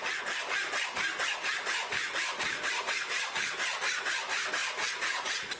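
Handsaw crosscutting a wooden board in quick, even back-and-forth strokes, about four a second, finishing the cut to length; the sawing stops shortly before the end.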